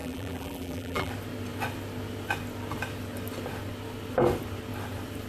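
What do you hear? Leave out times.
A hand rubbing and tossing damp steamed angel-hair vermicelli in a glazed earthenware dish, knocking against the dish.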